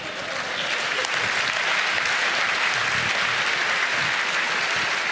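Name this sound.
applause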